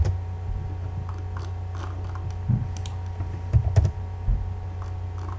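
Typing on a computer keyboard: scattered keystrokes and clicks in small irregular clusters over a steady low hum.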